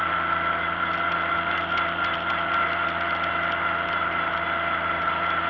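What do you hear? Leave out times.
Vintage farm tractor's engine running steadily under way at road speed.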